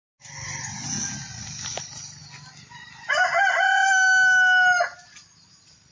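A rooster crowing once, a single long call of nearly two seconds that starts about three seconds in, over a faint outdoor background.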